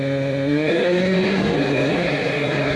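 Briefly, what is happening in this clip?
Snowmobile engine running steadily at low revs.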